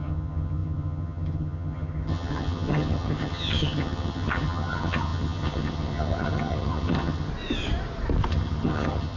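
A low steady rumble on a head-mounted camera's microphone. After a cut comes walking on a wooded path: scattered footsteps and knocks, with a few short high falling chirps, typical of small birds, twice.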